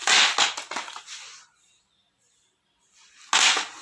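Plastic audio cassette cases clattering down onto stone floor tiles, twice, about three seconds apart: each a sharp clack followed by a short rattle as the cases settle.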